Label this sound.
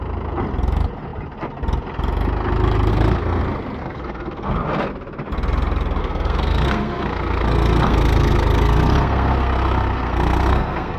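tractor engine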